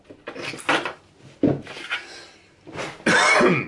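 A man clearing his throat with short throaty noises, the loudest near the end, among faint handling sounds as he reaches for and picks up a pocket knife.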